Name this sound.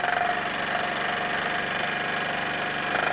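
water pump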